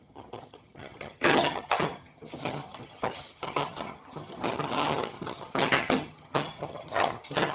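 Nissan 350Z's plastic interior door panel being pulled off the door: a string of irregular snaps and knocks as its retaining clips pop loose and the panel bumps the door, the loudest about one and a half seconds in.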